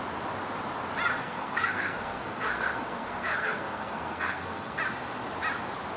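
An American crow cawing seven times in a series, short calls a little under a second apart.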